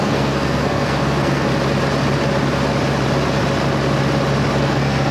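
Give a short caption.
de Havilland Chipmunk's Gipsy Major four-cylinder inline engine and propeller running steadily in cruise flight, heard from inside the cockpit over a constant rush of airflow.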